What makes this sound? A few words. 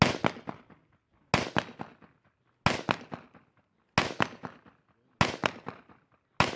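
gunshot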